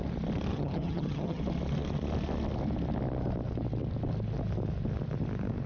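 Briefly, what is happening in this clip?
Two-wheel tractor's engine running steadily as the machine drives along, with small knocks and rattles riding on the engine note.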